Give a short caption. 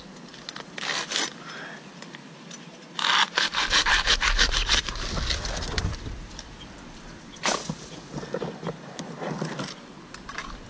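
Hand pruning saw cutting through palm wood in fast back-and-forth strokes.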